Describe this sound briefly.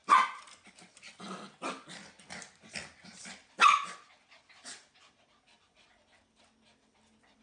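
Pet dogs barking while playing.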